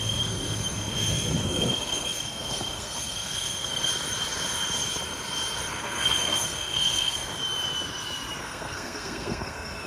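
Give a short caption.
Aero L-29 Delfín jet trainer's turbojet whining as it taxis.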